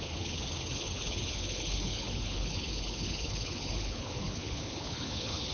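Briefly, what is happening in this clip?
Wind blowing through banana leaves and rumbling on the microphone.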